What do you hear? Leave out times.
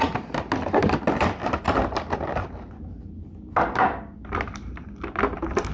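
Handling and opening of a model aircraft's cardboard box and clear plastic blister tray: irregular clusters of rustling, crinkling and clicking.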